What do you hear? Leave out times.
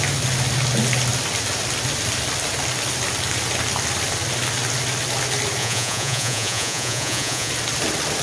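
Steady rain falling on wet pavement and puddles, with a small stream of water pouring down and splashing into a puddle close by.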